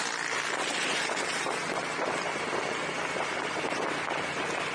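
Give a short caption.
Wind rushing over the microphone and steady road noise from a Honda Gold Wing motorcycle cruising along a road.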